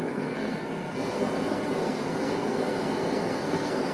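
Gas burner of a small metal-melting foundry running steadily, its flame swirling around a graphite crucible as it heats up. The noise gets a little louder about a second in.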